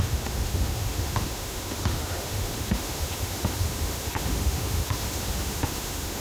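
A basketball dribbled on a hard outdoor court: regular bounces about three-quarters of a second apart, over a low rumble.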